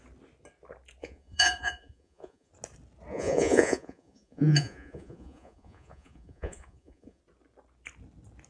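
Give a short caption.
Eating soup from a spoon.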